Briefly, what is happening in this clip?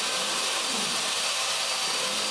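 Craftsman 12A 2 hp router on a CNC Mogul machine spinning at a steady whine while its bit routes grooves into a cedar fence picket. Underneath.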